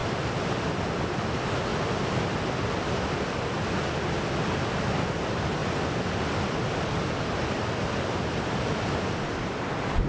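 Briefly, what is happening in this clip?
Steady rush of Goðafoss waterfall and its churning plunge pool of white water.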